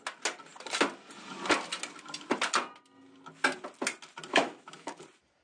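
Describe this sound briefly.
Hydraulic floor jack being pumped to force a steel plate to bend.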